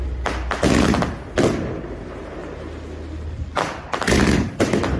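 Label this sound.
fireworks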